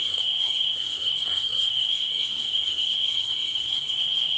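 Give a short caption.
Night insects giving one steady, unbroken high-pitched trill, with a couple of light clicks of cutlery against a plate.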